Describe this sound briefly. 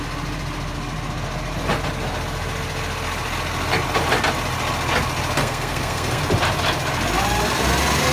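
Iveco side-loading garbage truck idling on its diesel engine.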